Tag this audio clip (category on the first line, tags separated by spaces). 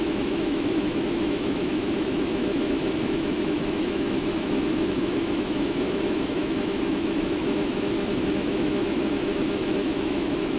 Soundscapes > Nature
weather-data natural-soundscape nature phenological-recording field-recording data-to-sound artistic-intervention alice-holt-forest raspberry-pi soundscape modified-soundscape sound-installation Dendrophone